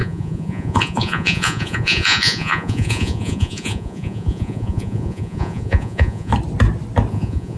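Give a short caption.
Silicone spatula clicking and scraping against glass bowls as a pale mixture is scraped in and stirred, in a run of short irregular clicks.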